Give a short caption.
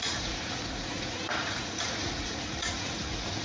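Chopped garlic and onion sizzling in oil in a nonstick frying pan as they are sautéed, stirred with a wooden spatula that knocks sharply against the pan a few times.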